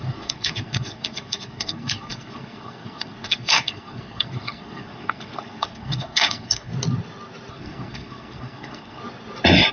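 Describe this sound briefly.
A tarot deck being shuffled by hand: soft, irregular rustling and light clicking of the cards.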